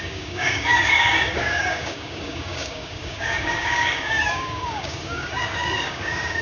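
Rooster crowing: several drawn-out calls over a low steady rumble.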